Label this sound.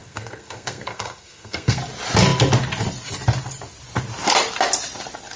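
plastic housing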